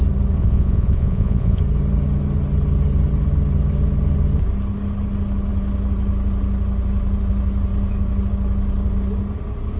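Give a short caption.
Scania OmniCity bus engine heard from inside the passenger saloon, running under way with a steady drone whose pitch shifts a few times.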